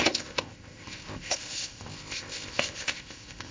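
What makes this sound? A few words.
power tool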